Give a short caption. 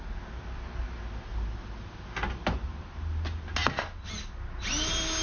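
A few clicks and knocks.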